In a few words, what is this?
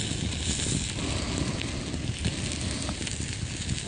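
campfire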